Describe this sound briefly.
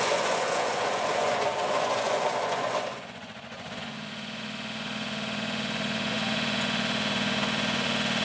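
Two-cylinder diesel engine of a mini tracked tractor running under load while driving a flail mower through brush.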